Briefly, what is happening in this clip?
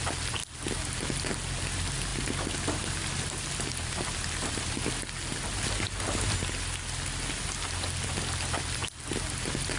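Steady heavy rain, a dense patter full of individual drop hits.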